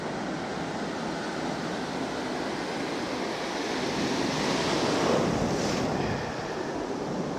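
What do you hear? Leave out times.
Ocean surf washing onto the beach, with wind buffeting the microphone.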